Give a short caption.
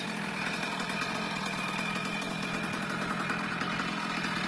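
Puch Monza moped's two-stroke single-cylinder engine.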